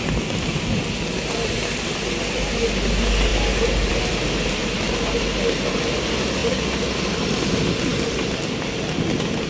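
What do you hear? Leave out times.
Steady rain hiss mixed with road traffic: vehicles passing and horns tooting.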